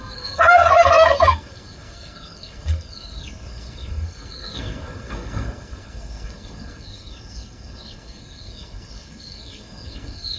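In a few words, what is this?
turkey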